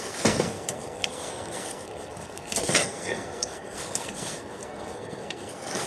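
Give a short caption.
Wire cutters snipping through HVAC control wires with sharp clicks, among rustling and knocking as the wires and cutters are handled.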